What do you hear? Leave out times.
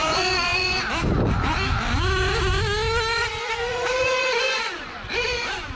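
Nitro (glow-fuel) engines of 1/8-scale radio-controlled GT cars running on track, their revs rising and falling again and again as the cars accelerate and lift through the corners.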